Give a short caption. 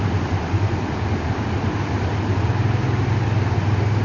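Creek water rushing over rocks, with the low rumble of a Jeep Wrangler's engine running at low speed as it crawls through the stream.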